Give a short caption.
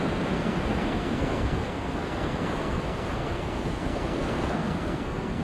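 Surf washing and breaking over the rocks: a steady, loud rush of sea water, with wind buffeting the microphone.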